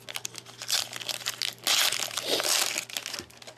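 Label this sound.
card pack wrapper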